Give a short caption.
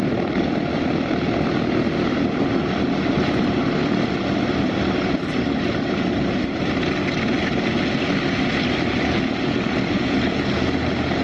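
Martin Mars flying boat's four radial piston engines running steadily, propellers turning, as it taxis on the water.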